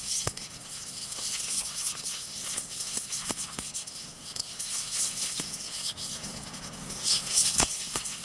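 Wire whisk stirring flour into hot oil in a stainless steel saucepan: a fast, scratchy scraping against the pan bottom, with now and then a light click of the whisk on the pan. It gets louder for a moment near the end.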